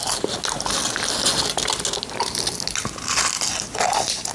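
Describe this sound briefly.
Cola-flavoured popping candy being chewed and crunched close to the microphone, a dense, continuous run of small pops and crunches.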